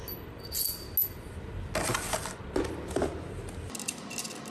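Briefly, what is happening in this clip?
Ratchet wrench clicking as a bolt is tightened, with scattered metal clicks of tools and parts.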